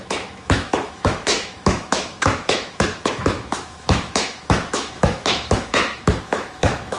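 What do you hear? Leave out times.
Soccer ball being juggled on the feet.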